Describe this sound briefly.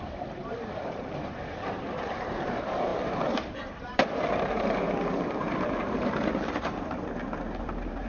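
Skateboard wheels rolling over stone paving, growing louder as the board comes closer.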